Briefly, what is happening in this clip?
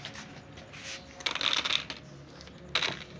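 Dry cat kibble rattling and clattering as it is handled and tipped into bowls, in several short bursts.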